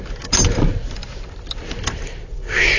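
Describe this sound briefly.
Metal clinks and rattles of a galvanized steel slide-bolt door latch and its snap hook being unfastened by hand.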